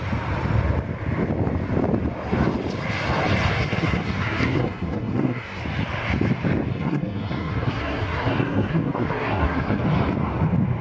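Eurofighter Typhoon's twin turbofan jet engines running steadily as the jet rolls along the runway after landing.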